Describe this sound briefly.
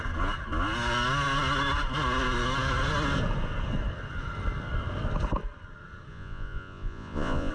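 Yamaha motocross bike's engine heard from on board, revving up and falling off again and again as the rider works the throttle and gears.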